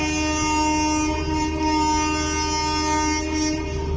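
WAG-12B electric locomotive's horn sounding one long, steady blast of about three and a half seconds as the locomotive creeps in for coupling, over a steady machinery hum.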